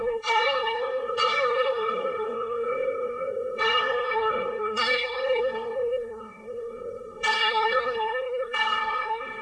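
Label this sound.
church bell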